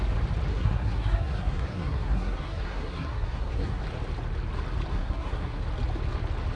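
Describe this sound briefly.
Motor cruiser underway: a steady low engine drone with water rushing past and wind on the microphone.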